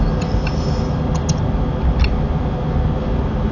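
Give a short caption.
Computer keyboard and mouse clicks, scattered and sparse.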